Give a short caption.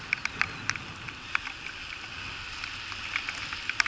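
Bicycle rolling on a wet asphalt road.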